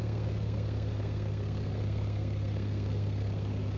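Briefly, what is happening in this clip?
Single-engine light airplane's engine and propeller running steadily, loud from inside the cockpit.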